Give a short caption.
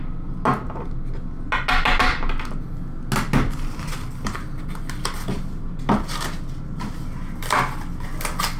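Hands opening a cardboard trading-card box and handling the packs and cards inside. Scattered clicks, taps and rustles of cardboard and wrapper.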